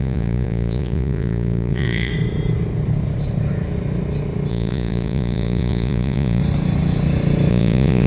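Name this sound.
vehicle engine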